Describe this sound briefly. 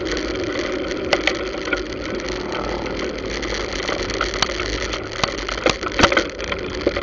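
Road traffic of motor scooters and cars running close by, a steady mixed noise.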